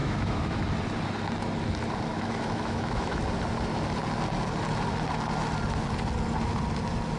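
A car running at low speed: a steady low engine hum under a broad hiss of outdoor noise.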